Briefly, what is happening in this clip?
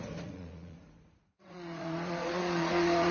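Off-road 4x4 jeep engine working hard under load as it climbs over loose rocks, its revs wavering up and down.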